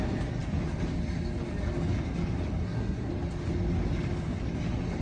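Passenger train running along the track, heard from inside the carriage: a steady low rumble with a faint steady hum and a few light clicks near the start.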